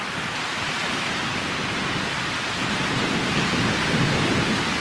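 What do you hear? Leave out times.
Steady rushing noise of wind buffeting the microphone, with small lake waves washing onto a rocky shore.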